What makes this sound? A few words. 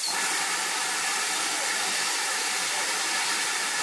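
steam locomotive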